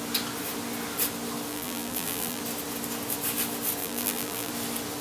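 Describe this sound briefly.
Paintbrush stroking across a canvas board.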